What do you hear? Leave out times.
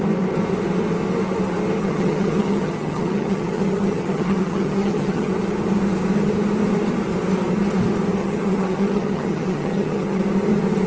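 Honeybee colony buzzing all around the microphone inside the hive, a steady hum.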